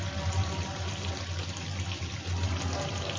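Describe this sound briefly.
Chicken in onion-masala gravy sizzling and bubbling steadily in a kadhai over the flame, with a low steady hum underneath.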